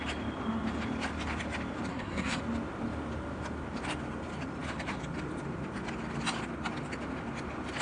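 Plastic clicks and scrapes of a 3x3 puzzle cube's layers being turned, irregular clicks every second or so over a faint low hum, while the last layer's corners are being moved into place. The sound stops abruptly near the end.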